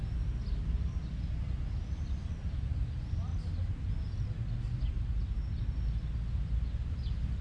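Wind rumbling on the microphone, with small birds giving faint, short high chirps now and then.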